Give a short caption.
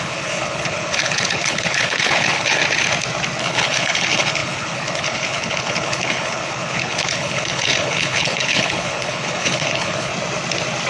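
A steady mechanical hum, broken by clusters of clinks and taps as kitchen utensils knock against a steel cooking pot.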